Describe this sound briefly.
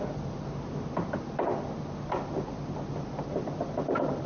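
Irregular clicks and knocks of hard plastic interior trim being worked loose by hand.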